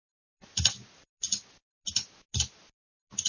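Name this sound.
clicks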